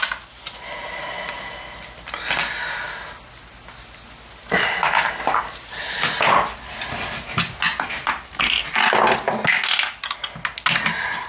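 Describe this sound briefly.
Metal hand tools clinking and scraping against a porcelain toilet bowl base as the bolt caps are pried off and the closet-bolt nut is turned with a socket driver: irregular clicks and clatter.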